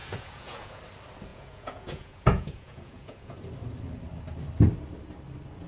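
Mostly quiet kitchen: a faint frying-pan sizzle dies away in the first second or so, then two dull thumps, about two and a half seconds apart, with a few small clicks.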